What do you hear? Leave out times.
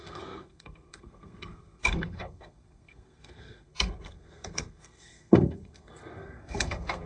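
Irregular clicks, taps and light metallic clatter of small hand tools and parts being worked on a Homelite Super XL-923 chainsaw during reassembly.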